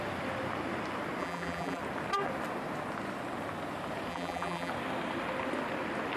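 Cars driving slowly past one after another, a steady noise of engines and rolling tyres, with one short, loud car-horn toot about two seconds in.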